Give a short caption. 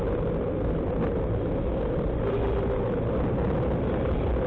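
Suzuki Burgman scooter under way in traffic: steady wind noise on the microphone over the scooter's running and road rumble.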